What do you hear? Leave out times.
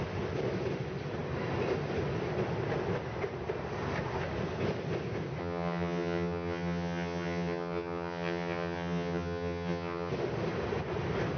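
Freight train of tank cars passing at close range: loud, steady sound of steel wheels running on the rails, with scattered clacks as the wheels cross rail joints.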